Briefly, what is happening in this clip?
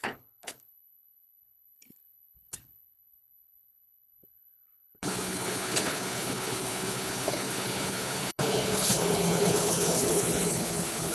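Electric centrifugal juicer motor running steadily under load, with a steady whine.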